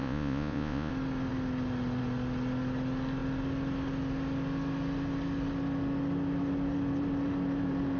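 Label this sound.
snowmobile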